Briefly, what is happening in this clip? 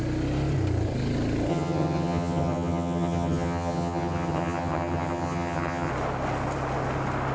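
ATV engine running at low revs with a fast, even pulse.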